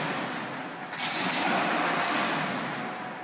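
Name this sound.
packing machine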